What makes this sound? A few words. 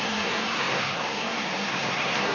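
car engine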